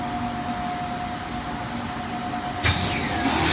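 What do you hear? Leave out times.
CPVC pipe extrusion line machinery running: a steady mechanical hum with a constant whine from the line's motors and drives.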